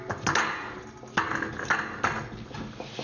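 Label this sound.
water tap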